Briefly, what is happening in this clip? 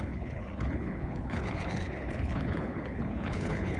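Skate wheels rolling on pavement.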